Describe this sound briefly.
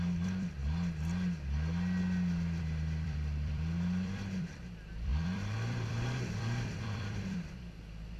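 Jeep Cherokee XJ engine revving in a string of short blips.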